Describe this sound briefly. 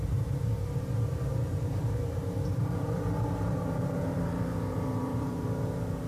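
Motorboat engine running steadily, a low rumble with a steady hum over it, heard from a TV soundtrack played through room loudspeakers.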